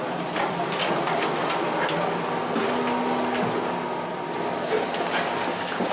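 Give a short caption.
Footsteps and scattered knocks and clicks while walking from a ship's deck into its interior, over a steady rumbling background.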